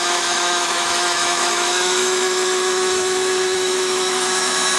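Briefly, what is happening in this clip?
Radio-controlled MD500 scale helicopter running with its small glow-fuel engine and rotor, a steady high whine.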